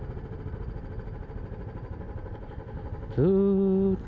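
Motorcycle running under way with steady engine and road noise. About three and a half seconds in, a loud held tone sounds for under a second, followed near the end by a second, shorter one.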